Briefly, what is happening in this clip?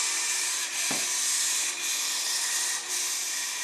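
Homemade toy car's stepper motor driving CD wheels through rubber-band belts, running steadily with a whirring hum and a raspy rubbing hiss.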